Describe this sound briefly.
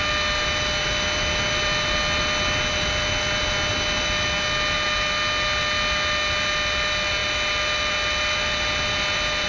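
Electric ducted fan of a model MiG-15 jet whining steadily at full power, with wind rushing over the onboard microphone.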